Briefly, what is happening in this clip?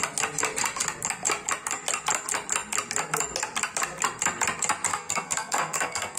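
A metal spoon beating eggs in a glass bowl.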